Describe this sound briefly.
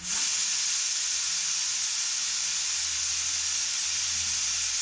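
Pressure cooker on the stove building up pressure: a hiss of escaping steam slowly grows.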